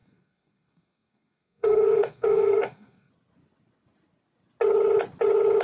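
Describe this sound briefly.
A telephone ringing in a double-ring cadence.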